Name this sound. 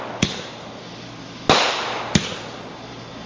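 fireworks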